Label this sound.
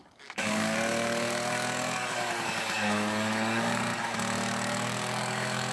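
moped engine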